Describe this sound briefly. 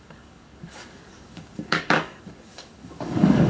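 A sheet of paper being written on and handled on a countertop.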